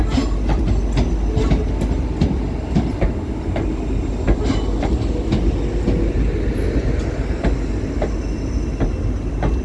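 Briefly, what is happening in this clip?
Two coupled ScotRail Class 334 electric multiple units pulling into a platform to terminate. Their wheels rumble steadily and click over rail joints and points, with a few brief wheel squeals.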